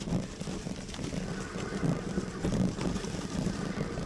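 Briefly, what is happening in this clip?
Lectric Xpeak fat-tyre electric bike being ridden along a dirt trail: a steady rumble of the 26x4 tyres on the ground, with wind on the microphone and sharp knocks and rattles from the bike over bumps.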